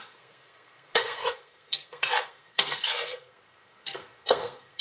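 A stirring utensil scraping across a pan of browning beef, onion and garlic in about eight short strokes, with a faint sizzle underneath.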